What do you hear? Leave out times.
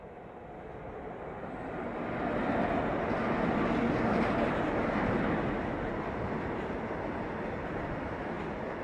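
A freight train passing close by.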